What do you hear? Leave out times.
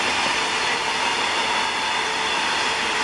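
A long freight train of hopper wagons rolling past at speed: a steady rush and clatter of steel wheels on rail.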